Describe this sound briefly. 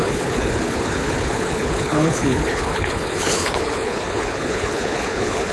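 Yamaha YPJ-TC e-bike rolling along an asphalt road: a steady hum of tyre and wind noise, with a few light clicks.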